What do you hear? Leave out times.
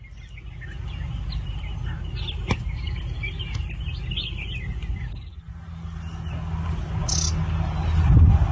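Outdoor field ambience.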